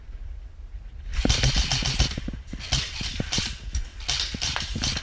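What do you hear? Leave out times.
Airsoft rifle firing four short full-auto bursts of rapid clacking shots.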